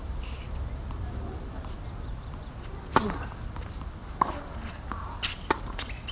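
Tennis ball struck by rackets and bouncing on a hardcourt during a rally: four sharp pops about a second and a quarter apart, starting about three seconds in, the first the loudest.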